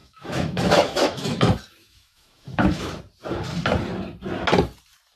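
Wooden sideboard cupboard doors and drawers being opened, shut and rummaged through: a series of short wooden knocks, slides and rustles with brief pauses between them.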